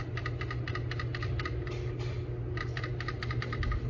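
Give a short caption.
Small paintbrush dabbing paint onto a stretched canvas: runs of quick, light taps with short pauses between them.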